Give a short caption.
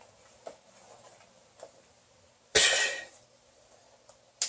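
Worn-out pants being torn apart by hand: faint clicks and small snaps of fabric and threads.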